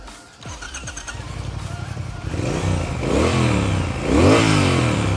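Triumph Speed Twin's 1200 cc liquid-cooled parallel twin with a 270-degree crank, starting up about half a second in and idling. It is then revved twice, the pitch rising and falling each time.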